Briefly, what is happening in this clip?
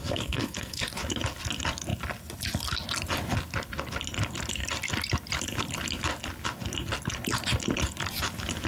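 Close-miked chewing of raw Chinese herring sashimi and its seasoned vegetable salad.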